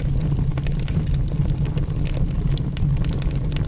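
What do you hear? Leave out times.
Burning firewood crackling: a steady low rumble of flames under many small ticks.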